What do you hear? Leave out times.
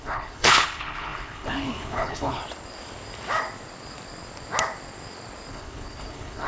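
Small backyard fireworks going off: eight sharp bangs.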